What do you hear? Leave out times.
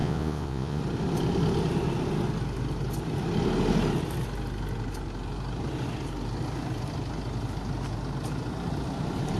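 Four-wheel drive's engine running as the vehicle drives along a dirt track, the engine note swelling and easing a few times, with faint knocks and rattles.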